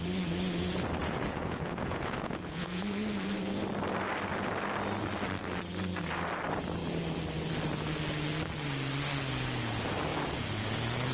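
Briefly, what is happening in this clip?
Camera drone's motors and propellers humming steadily, the pitch drifting up and down as the throttle changes, with several short rushes of noise over the top.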